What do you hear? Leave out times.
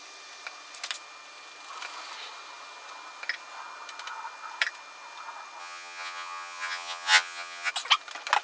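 Uncapping tool scraping wax cappings off a frame of honeycomb.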